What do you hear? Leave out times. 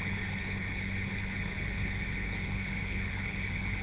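Helicopter in cruise heard from inside the passenger cabin: a steady drone of rotor and engine, with a low hum and a high whine above it.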